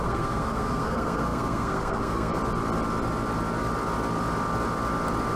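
Outdoor single-speed air-conditioner condenser unit running steadily, its compressor and fan giving a constant hum with a higher steady whine.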